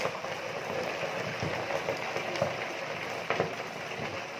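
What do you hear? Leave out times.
Rabbit deep-frying in a large stainless steel pot of hot oil: a steady, dense sizzle and bubbling with many small crackles, the oil foaming hard around the freshly added meat.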